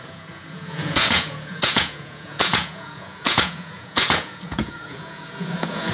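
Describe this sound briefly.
A MAX upholstery stapler firing staples through upholstery fabric into a chair backrest frame.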